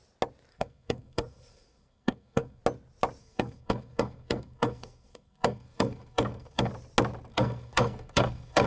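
Claw hammer driving a U-shaped fence staple over a welded-wire panel into a wooden fence board: a run of sharp strikes about three a second, in groups with short pauses, the blows getting louder near the end.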